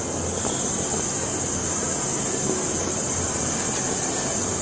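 Crickets trilling in a steady, unbroken high-pitched chorus.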